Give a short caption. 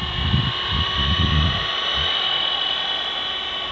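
Electric motor and single rotor of an FX052 4-channel RC helicopter whining steadily, the pitch wavering slightly as the throttle changes.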